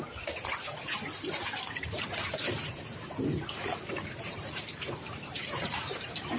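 Water splashing and trickling in many small, irregular splashes as a mass of caught fish shift about in a mesh net at the water's surface.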